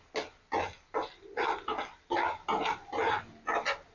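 Steel ladle scraping and stirring vegetables in oil in a kadai: a quick run of short scraping strokes, about two to three a second.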